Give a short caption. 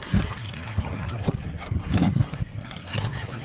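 A trammel net being hauled by hand over a boat's side, with water splashing and dripping off the mesh in many small splashes. A steady low rumble from the boat and wind on the microphone run underneath.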